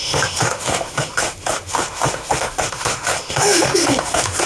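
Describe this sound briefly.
Wire whisk beating thin kulich batter in a plastic bowl.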